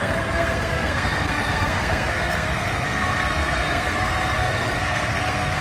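Doosan DX140W wheeled excavator's diesel engine running while it digs: a steady low rumble with a higher whine on top that shifts pitch about a second in.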